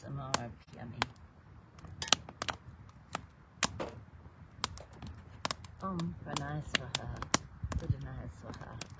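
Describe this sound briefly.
Wood fire crackling in a havan fire pit as it catches.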